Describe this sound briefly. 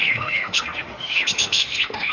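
A flock of budgerigars chattering, chirping and squawking without a break, swelling louder in a few stretches.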